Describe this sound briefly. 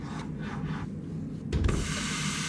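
A run of cooking sounds in quick succession.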